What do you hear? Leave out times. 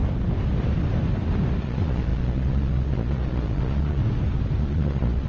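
Steady wind rushing over the microphone, with a low rumble of road noise from a moving vehicle.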